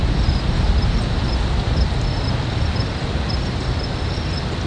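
Outdoor ambience: a low, uneven rumble of wind on the microphone, with faint short high-pitched insect chirps repeating irregularly.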